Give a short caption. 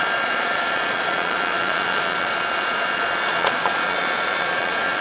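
A machine running with a steady whir and several steady high whining tones.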